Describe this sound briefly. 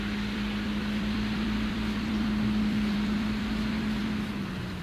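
Fendt 724 Vario tractor's six-cylinder diesel engine running under load while pulling a six-furrow reversible plough through stubble.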